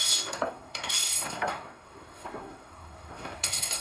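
Socket ratchet wrench on a long extension clicking through its back-strokes while a bolt is tightened, in three short bursts: at the start, about a second in, and near the end.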